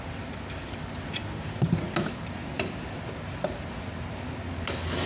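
Handling clatter of dismantled electric fan motor parts: about five separate sharp clicks and knocks as the plastic and metal housing, wires and rotor are moved and set down on the bench, with a short rustling scrape near the end.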